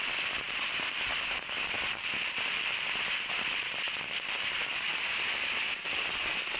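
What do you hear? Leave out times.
Hailstones and heavy rain pelting down in a dense, steady clatter of fine ticks.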